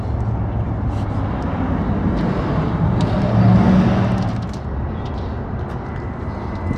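Steady low rumble of road traffic, with one vehicle passing that swells louder about three and a half seconds in and fades away. Short crinkles of DuPont FlexWrap flashing membrane as its backing is peeled and it is pressed onto the sill.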